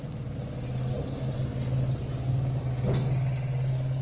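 A steady low mechanical hum runs through, with faint scratching of a marker on a whiteboard and a brief knock about three seconds in.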